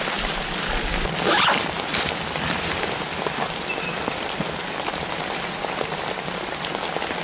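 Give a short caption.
Light rain falling steadily.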